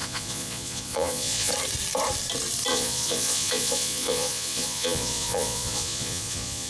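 Minced garlic sizzling as it fries in hot oil in a pot, while a spatula stirs it and knocks against the pot about twice a second, each knock ringing briefly.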